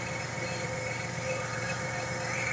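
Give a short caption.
Air compressor running steadily.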